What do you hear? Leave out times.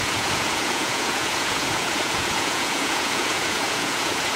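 Small waterfall cascading down a rocky, mossy channel: a steady, unbroken rush of falling and splashing water.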